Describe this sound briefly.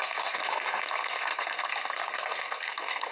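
Audience applauding.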